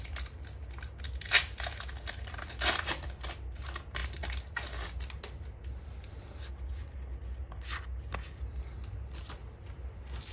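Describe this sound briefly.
Pokémon booster pack's foil wrapper being torn open and crinkled in the hands.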